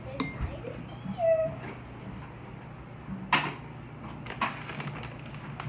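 A metal spoon clinking against a ceramic bowl of pizza sauce: a light click early on and two sharper clinks a little past the middle. A short high-pitched vocal sound comes about one and a half seconds in.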